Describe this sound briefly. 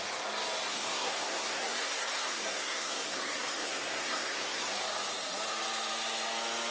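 Small gas engine of a quarter-scale RC pickup truck running hard with a rasping buzz.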